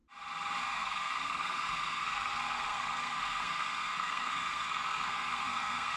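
A bench milling/drilling machine running steadily with an even mechanical whine while its drill bit cuts an angled port through a brass model steam engine cylinder. A short sharp knock comes just before the machine noise starts, and the noise cuts off suddenly near the end.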